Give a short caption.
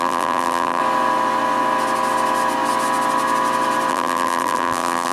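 Hose-fed compressed-air paint spray gun hissing steadily as it sprays paint, over a steady machine hum.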